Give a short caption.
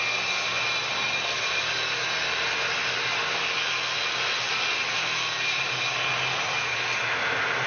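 Table saw running and ripping a 70-degree bevel along a wooden board fed against the fence.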